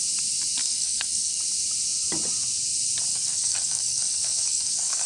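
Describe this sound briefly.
A carbonated grapefruit sour fizzing steadily over ice in a glass, with a few sharp ice cracks.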